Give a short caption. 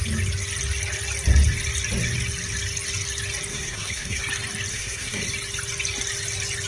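Aquarium filter running: a steady trickle of water with a constant motor hum.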